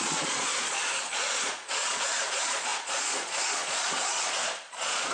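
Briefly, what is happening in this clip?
Featherweight combat robot's geared electric drive motors running as it drives on a tiled floor: a loud, steady whirring noise broken by about four short pauses as the drive stops and starts.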